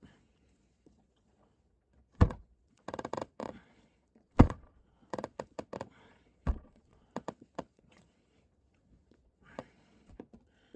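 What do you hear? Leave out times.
Hands crumbling and pressing lumps of damp clay soil in a wooden box: soft rustling and crumbling with irregular thuds of clods and hands against the wooden sides.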